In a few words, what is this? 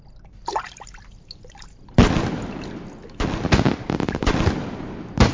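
fireworks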